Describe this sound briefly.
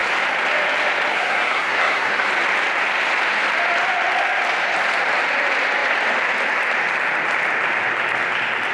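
Spectators applauding steadily after a point.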